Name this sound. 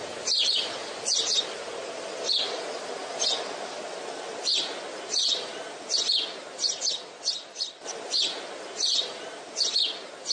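bird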